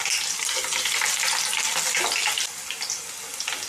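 Fresh curry leaves sizzling and crackling in hot oil in a stainless steel kadai, with mustard seeds, garlic and dried red chillies: a tempering for tomato pickle. A soft hiss with small pops that dies down after about two and a half seconds.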